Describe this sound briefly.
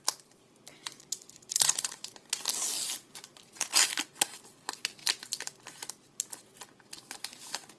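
The foil wrapper of a 2012 Bowman baseball card pack being torn open and crinkled in the hands.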